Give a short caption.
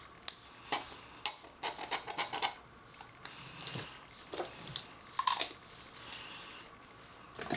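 Small oil sample containers and their caps being handled.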